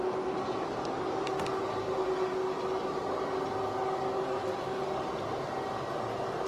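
Two motorized retractable patio screens rolling up, their tubular motors giving a steady, even hum.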